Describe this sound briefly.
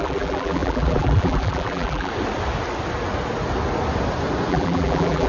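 Steady rush of turbulent water churning in the tailwater below a hydroelectric dam's outflow, with a low rumble underneath.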